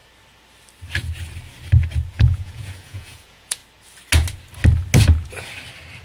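Blackhawk Serpa polymer holster knocking and thudding against a wooden workbench as a dagger stuck through it is worked free, with scraping of blade on plastic between the knocks. There are five sharp knocks among softer ones, in two clusters about two seconds apart.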